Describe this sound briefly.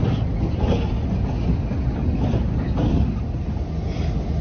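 Canadian Pacific diesel locomotive running beside freight cars on the rails: a steady low engine rumble that swells late on, with a few sharp metallic clicks and a faint thin squeal from wheels on rail.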